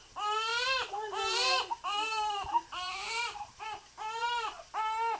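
Baby crying: a string of high-pitched, rising-and-falling wails, each about half a second long, coming shorter and quicker toward the end.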